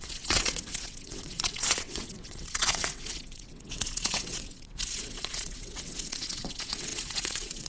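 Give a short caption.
Bubble wrap crinkling and crackling as a layer of dried paint is peeled off it, close to the microphone: a dense, unbroken run of small crackles.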